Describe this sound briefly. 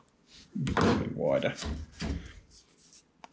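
Plastic measuring spoons scooping powdered dye and tapping against a plastic tub, with a wooden stick scraping a heaped spoon level. It is a run of small clicks, scrapes and knocks, with a few louder knocks.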